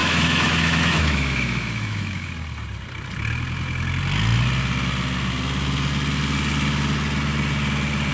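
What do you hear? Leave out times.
Kubota tractor's diesel engine running steadily while driving a rear rotary tiller through field stubble.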